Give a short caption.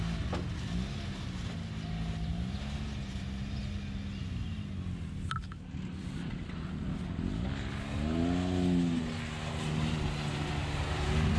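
Can-Am Maverick X3 X MR Turbo RR's turbocharged three-cylinder engine running at low speed, with repeated short throttle blips that raise and drop its pitch as the side-by-side is driven down off a trailer.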